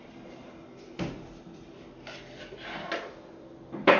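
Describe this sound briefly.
A kitchen utensil scraping and knocking against a frying pan as food is served out of it into bowls. There are a few separate knocks and scrapes.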